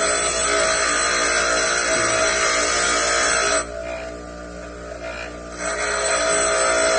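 Bench grinder running with a steel twist drill bit pressed against its stone wheel: a grinding hiss that stops about three and a half seconds in and starts again about two seconds later, with the motor's steady hum in the gap. The dull bit is being reground to a three-point (brad-point) tip.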